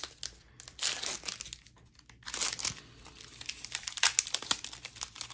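Foil trading-card pack wrapper crinkling in the hands and being torn open, in irregular crackly bursts.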